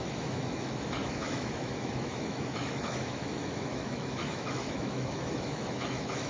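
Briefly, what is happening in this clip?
Steady loud industrial machine noise, an even rushing drone with faint irregular clicks through it.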